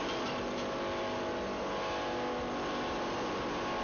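Rotary dryer running: the steady, loud hum of its blower gas burner, a centrifugal electric fan forcing air into an LPG flame, with a held, even tone over a noisy base.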